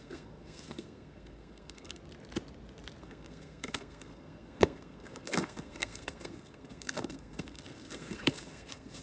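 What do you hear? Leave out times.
Packing tape on a cardboard case being slit and torn open by hand: scattered crackles, short rips and sharp snaps.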